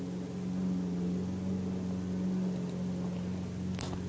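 Steady low hum with a few level tones. A single sharp click about four seconds in, then a fainter one just after.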